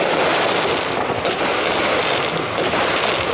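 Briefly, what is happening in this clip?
Fireworks display: a fast, continuous string of bangs and crackles from shells bursting overhead.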